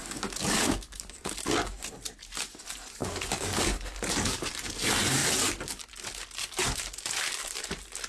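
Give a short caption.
Clear plastic packing tape being peeled off a cardboard box and crumpled in the hands.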